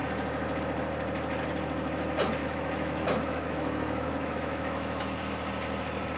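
Compact John Deere tractor's diesel engine idling steadily, with two short clicks about two and a half and three and a quarter seconds in as the three-point hitch is worked.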